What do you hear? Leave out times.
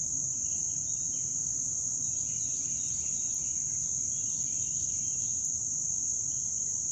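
Crickets trilling in a steady, unbroken, high-pitched chorus.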